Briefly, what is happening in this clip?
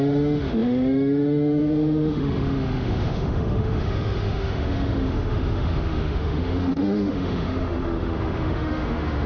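Dirt bike engine running on the move.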